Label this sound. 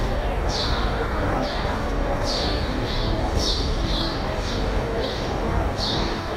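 footsteps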